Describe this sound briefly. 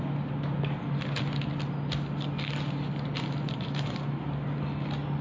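A plastic scraper spreading and shaping meringue on butter paper in a pan: scattered scrapes, paper crinkles and light clicks, over a steady low hum.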